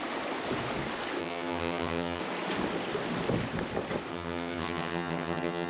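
Shallow creek rapids rushing steadily over rocks and around the hull of an aluminum boat.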